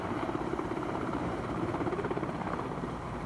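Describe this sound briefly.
Mil Mi-8-type helicopter coming in to land.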